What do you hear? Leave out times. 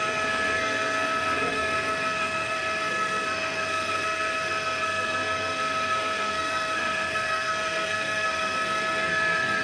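A news helicopter's turbine and transmission, heard from on board: a steady, unchanging whine made of several high tones over a low rushing noise.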